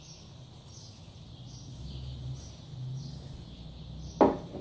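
A wooden spatula knocks once, sharply, against a non-stick karahi of fried potato cubes about four and a half seconds in. Before it there is only a faint background with a soft high chirp repeating about every half second.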